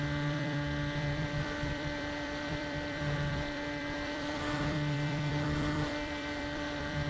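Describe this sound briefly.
Motor and propeller of an FPV model aircraft running at a steady pitch, heard from its onboard camera, with a rough rush of air over the microphone underneath; a low part of the hum drops out briefly a few times.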